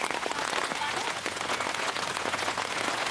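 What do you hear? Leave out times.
Steady rain hissing down on flooded rice paddies.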